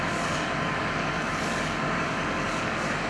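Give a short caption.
Feed-processing machinery running steadily: a loud motor drone with a steady hum.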